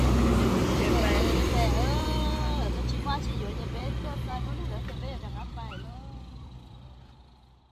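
Low engine rumble of a heavy cargo truck driving past on the road, loudest at the start and dying away over the next few seconds, with voices talking over it.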